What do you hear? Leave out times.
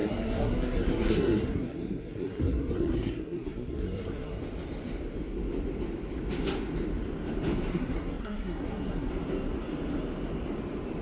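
R160 New York City subway car running through a tunnel: a steady low rumble of wheels on rail, with a few sharp clacks of the wheels along the way.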